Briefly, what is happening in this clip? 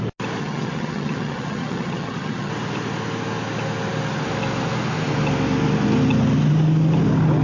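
Aston Martin DBX prototype's twin-turbo V8 running at low revs in slow traffic, a steady low note.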